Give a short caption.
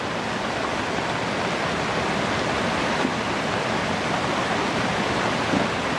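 Fast-flowing floodwater rushing in a steady, loud roar, with a few brief clicks.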